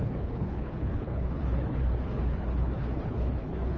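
Wind buffeting the microphone: a steady low rumble that swells and fades unevenly, with a wash of outdoor noise over it.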